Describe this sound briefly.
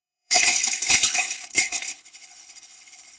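Coins clinking and jingling together.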